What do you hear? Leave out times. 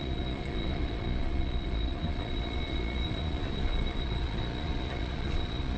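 Steady mechanical drone over a low rumble, with constant high whining tones, from the boat's idling engines as it sits near the fish.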